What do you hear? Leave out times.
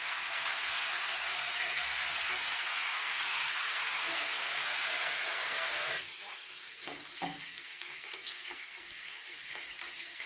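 Water from a hand-held shower head and a tap spraying into a washbasin full of water, a steady rushing splash.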